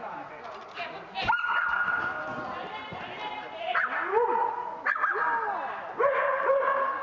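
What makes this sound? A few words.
dog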